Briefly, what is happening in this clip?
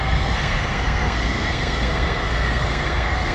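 Airbus A330 jet engines at taxi power.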